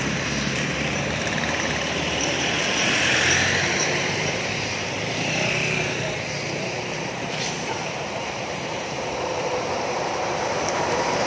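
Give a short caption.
Road traffic passing.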